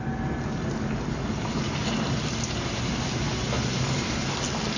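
Hot oil sizzling and crackling in a wok as raw pocket samosas are lowered in to deep-fry. The sizzle grows louder over the first couple of seconds as more pieces go in, then holds steady.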